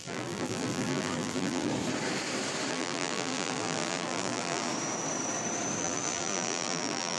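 Cold spark fountain (cold anar) firework catching as it opens and spraying with a loud, steady rushing hiss. A faint high whistle joins the hiss about five seconds in.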